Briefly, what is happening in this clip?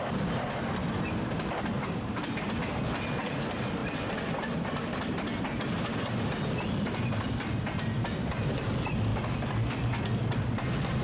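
CN Q101 intermodal freight train's double-stack container cars rolling past at a level crossing: a steady, loud rumble with the click and clatter of wheels on the rails throughout.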